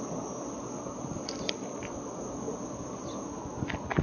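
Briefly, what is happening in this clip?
Insects chirring in a steady, high-pitched drone, with a few faint clicks scattered through it.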